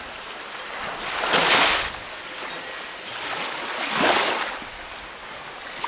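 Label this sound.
sea waves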